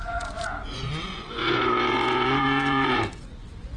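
A cow mooing once, one call of about two seconds that rises in pitch as it starts, holds steady, then cuts off abruptly.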